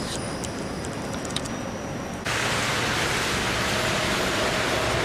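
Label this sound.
streetcar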